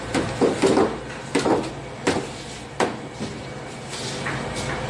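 A run of sharp knocks and clatter of kitchen utensils and plates on a steel work counter, about eight in the first three seconds, over a steady low hum.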